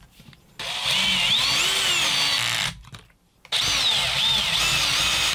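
Power screwdriver driving two screws into an impact wrench's housing: two runs of about two seconds each, the motor's whine rising and falling in pitch as it goes.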